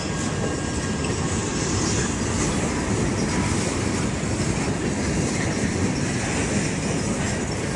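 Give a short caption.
Freight train passing.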